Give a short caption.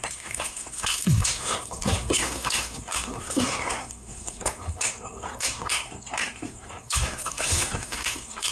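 Eating sounds from bare hands tearing apart and squeezing gravy-soaked mutton leg and rice: many rapid, irregular wet clicks and squelches, along with chewing.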